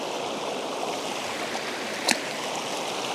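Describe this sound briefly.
River water rushing steadily over rocks, a continuous even hiss.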